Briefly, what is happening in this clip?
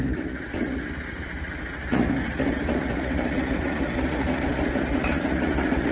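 A tipping trailer dumping a load of bricks.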